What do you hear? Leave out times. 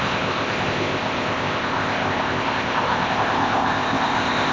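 Steady street traffic noise from cars on a city road, an even wash of sound that begins after a brief silence.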